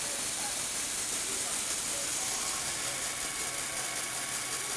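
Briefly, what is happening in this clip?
Small electric motor driving a Lego Technic gear train and turntable, a steady whirring grind of plastic gears with a hiss, as the platform slowly rotates and tilts.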